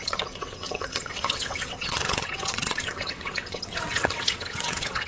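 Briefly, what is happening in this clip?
Thin stream of tap water running into cupped hands, with irregular splashing and dripping as a small bird bathes and flutters in the pooled water.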